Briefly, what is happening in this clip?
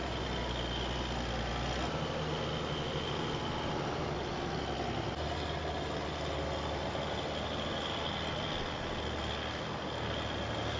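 Large Fendt tractor engines running steadily under load while pulling soil-levelling boxes through earth. The sound changes abruptly several times, at edit cuts between tractors.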